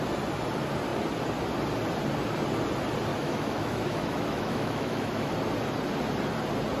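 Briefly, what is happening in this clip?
Steady rushing noise of a JR East E231-800 series commuter train standing at an underground subway platform with its onboard equipment running.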